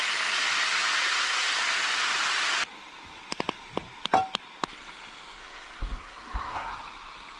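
Coral trout pieces sizzling loudly in a frying pan with soy sauce and oil while caramelizing. The sizzle cuts off abruptly about two and a half seconds in, followed by a much quieter stretch with a few short sharp clicks.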